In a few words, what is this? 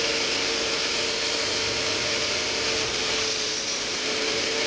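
wet vacuum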